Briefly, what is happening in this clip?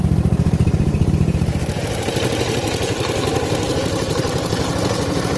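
Engine of a small truck heavily loaded with sacks of coffee beans, running steadily as it climbs a dirt mountain track.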